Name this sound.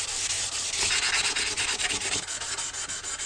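rubbing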